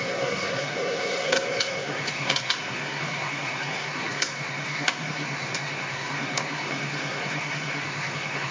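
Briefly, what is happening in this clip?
Desktop 3D printer running with a steady hum and whine, a few short tones changing pitch now and then. Sharp clicks and taps are scattered through it as the printed plastic part is handled.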